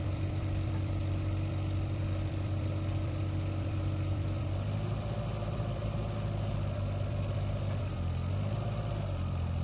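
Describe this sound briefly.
Yanmar Super ViO20 mini excavator's diesel engine running steadily, its note shifting at times as the hydraulic boom, arm and bucket are worked.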